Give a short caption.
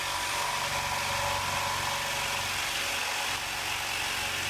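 Corded reciprocating saw running continuously, cutting through rough-sawn lumber.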